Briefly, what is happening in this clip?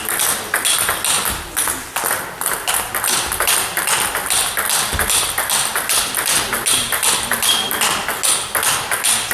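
A table tennis rally.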